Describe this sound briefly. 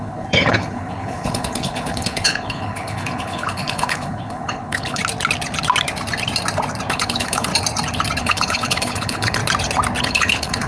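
Cooking oil heating in a nonstick frying pan, with scattered small pops and crackles.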